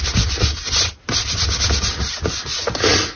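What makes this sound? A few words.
paper rubbing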